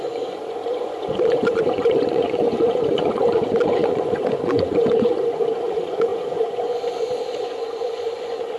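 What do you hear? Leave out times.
Underwater sound in a pool heard from a submerged camera.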